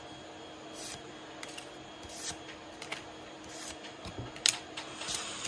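Pokémon trading cards handled and flipped through one at a time: faint swishes and light snaps as cards slide across each other, with a sharper snap about four and a half seconds in.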